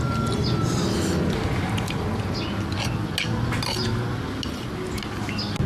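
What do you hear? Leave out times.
A metal spoon clinking and scraping against a ceramic plate as it scoops up food.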